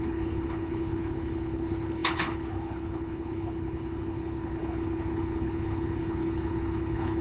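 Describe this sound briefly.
Wheel loader's engine idling steadily.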